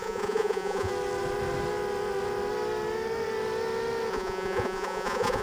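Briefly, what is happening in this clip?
Electric motors and propellers of a 230-size FPV racing quadcopter whining in flight: several close tones that waver and shift in pitch together as the throttle changes.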